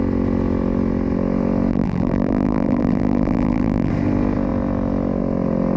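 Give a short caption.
Dirt bike engine under load on a hill-climb trail. It revs up and eases off with the throttle, and its pitch drops and climbs again several times through the ride.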